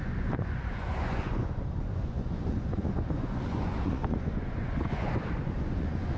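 Heavy wind buffeting a GoPro's microphone on a fast road-bike descent: a steady low rumble with hiss above it that swells twice.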